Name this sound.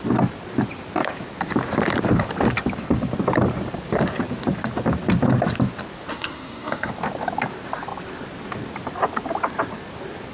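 kayak pedal drive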